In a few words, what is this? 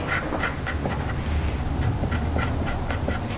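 pencil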